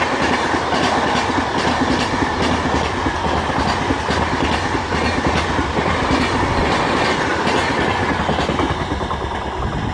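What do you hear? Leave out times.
Express train hauled by a WAP-7 electric locomotive passing through a station at speed without stopping. Its wheels clatter over the rail joints in a fast, continuous rhythm as the coaches rush past.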